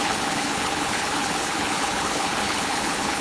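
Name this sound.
spin dryer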